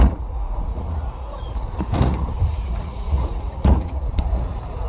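BMX bike tyres rolling on concrete ramps with a steady low rumble. Three sharp knocks come about half a second, two and three and a half seconds in, the first as a rider lands a jump.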